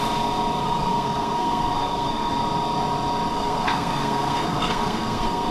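Steady electrical hum with several steady high tones over low background noise, and a few faint clicks in the second half.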